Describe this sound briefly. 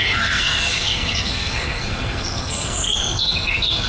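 Woodland birdsong: several songbirds singing at once, a dense overlapping stream of quick chirps and trills over a faint steady hiss.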